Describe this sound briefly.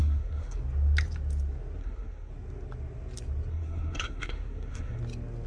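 A plastic pry tool working under a phone battery held down by strong adhesive, making scattered small sharp clicks and crackles at irregular moments over a low rumble.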